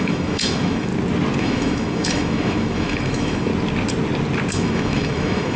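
A person chewing a mouthful of chicken with the mouth closed, with a few sharp clicks, the loudest about half a second in, over a steady low hum.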